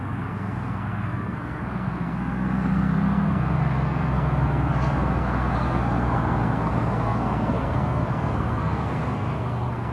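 Valtra tractor's diesel engine working steadily under load, pulling a four-furrow plough through the soil. It gets louder about two and a half seconds in as the tractor comes closer.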